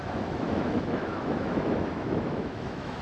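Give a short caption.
Steady road noise of a car driving.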